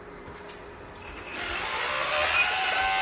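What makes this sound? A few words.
electric pump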